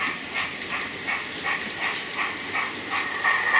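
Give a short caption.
Model steam locomotive running with its sound unit chuffing in a steady, even rhythm with a hiss.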